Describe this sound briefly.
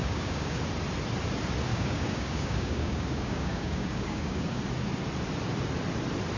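Waterfall pouring through a narrow rock gorge: a loud, steady rush of water.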